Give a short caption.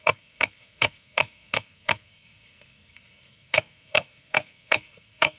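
Machete blade chopping at a section of bamboo being carved into a cup.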